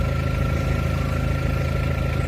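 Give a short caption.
A vehicle engine idling steadily, with a thin steady tone above it.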